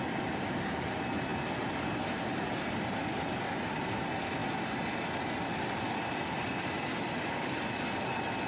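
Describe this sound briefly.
Industrial air-bubble fruit and vegetable washing machine running: a steady, loud mechanical noise with a high whine.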